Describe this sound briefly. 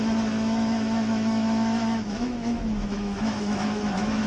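Rallycross car's engine heard from inside the cockpit, running hard at high revs and held fairly steady.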